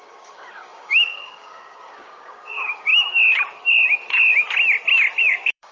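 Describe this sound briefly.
Male European stonechat calling: short rising whistles alternating with sharp, stone-like clicking 'tchak' notes.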